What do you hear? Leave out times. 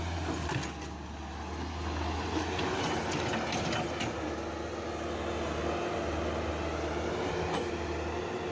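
Huina 1550 remote-control excavator working.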